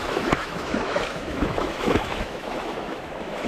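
Stream water rushing, with irregular small splashes and sloshes throughout.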